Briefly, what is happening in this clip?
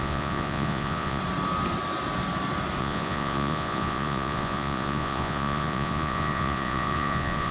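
Stationary passenger trains at a station platform, a Class 755 unit among them, giving a steady hum with high-pitched whining tones. A few sharp clicks and knocks cut through it.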